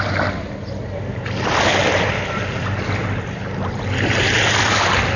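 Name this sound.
waves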